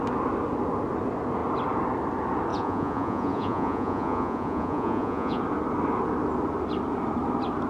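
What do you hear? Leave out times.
Birds chirping now and then with short, high chirps over a steady, even background noise.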